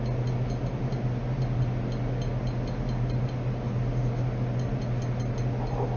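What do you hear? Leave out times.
Ultrasonic test rig of a stainless steel rod driven by a function generator.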